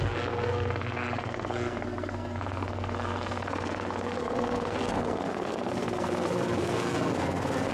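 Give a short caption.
Robinson R22 helicopter flying past overhead.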